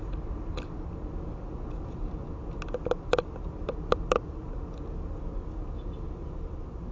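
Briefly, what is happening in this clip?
Steady low rumble of a car's engine and tyres on the road, heard from inside the cabin. A few sharp clicks or rattles break through.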